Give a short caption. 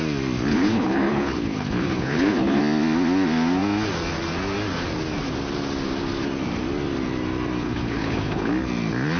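Yamaha YZ250F motocross bike's four-stroke single-cylinder engine ridden hard around a dirt track, revving up and backing off again and again, its pitch climbing and dropping with each burst of throttle.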